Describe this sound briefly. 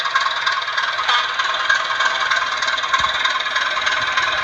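H0-scale model of a ČD class 751 diesel locomotive, its sound decoder playing a steady diesel engine sound through a small onboard speaker while the model runs slowly. The sound is thin, with little low end.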